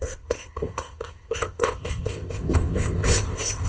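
Metal spoon stirring and scraping a grainy coffee scrub mixture in a stainless steel bowl: a run of small scrapes and clicks that grows busier about halfway through.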